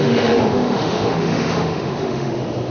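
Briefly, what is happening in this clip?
A pack of limited late model dirt-track race cars running at speed, several V8 engines heard at once with pitches rising and falling as they go through the turns.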